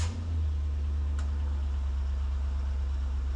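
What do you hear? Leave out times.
Chevrolet Corvette C5's 5.7-litre LS1 V8 running.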